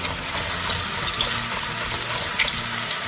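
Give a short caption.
Raw banana slices deep-frying in hot oil in a kadai: a steady sizzle with dense crackling pops.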